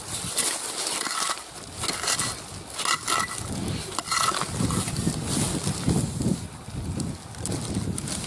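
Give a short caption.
Fingers scraping and raking through loose, coarse pegmatite gravel, with small stones crunching and clicking against each other.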